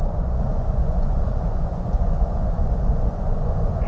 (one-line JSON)
{"title": "Berlin, NSG Bucher Forst - Bogensee, forest pond ambience", "date": "2021-02-28 23:30:00", "description": "(remote microphone: AOM5024/ IQAudio/ RasPi Zero/ LTE modem)", "latitude": "52.64", "longitude": "13.47", "altitude": "54", "timezone": "Europe/Berlin"}